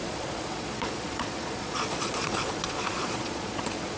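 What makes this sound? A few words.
room tone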